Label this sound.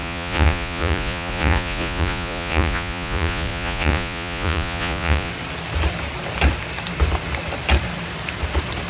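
hand tools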